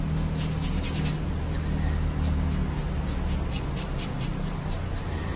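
Dual-tip felt marker tip scratching and tapping on a small piece of laser-cut wood as it is coloured in: short runs of quick, light ticks.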